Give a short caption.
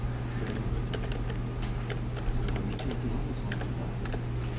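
Computer keyboard being typed on: a run of faint, irregular keystrokes as a word is entered, over a steady low hum.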